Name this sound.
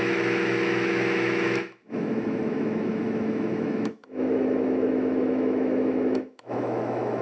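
white noise machine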